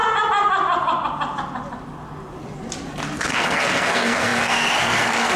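A woman's held vocal line trailing off and fading, then after a short lull and a click, audience applause breaks out about three seconds in and carries on steadily.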